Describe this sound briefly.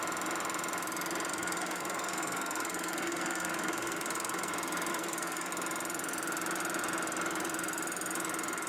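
A few short knocks.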